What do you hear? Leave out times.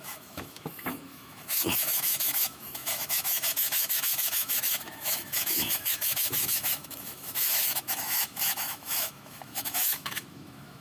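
Sandpaper rubbed back and forth inside a drum-brake wheel cylinder's metal bore, in quick runs of scratchy strokes with short pauses between. It is the bore being sanded free of rust and polished smooth for new rubber cups.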